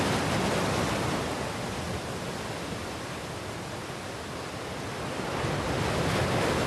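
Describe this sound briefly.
Storm surf: heavy waves breaking and crashing.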